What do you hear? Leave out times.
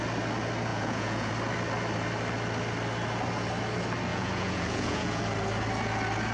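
Heavy diesel engines running steadily.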